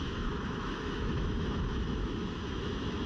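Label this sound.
wind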